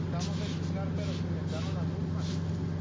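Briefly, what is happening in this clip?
Night street ambience: a steady low hum.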